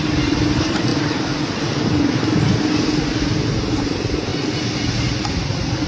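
Steady motor drone: a constant low hum under an even hiss.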